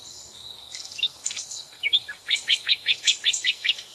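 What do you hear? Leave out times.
Birds singing: a string of high chirps and whistles, with several fast rattling trills of a dozen or more notes each.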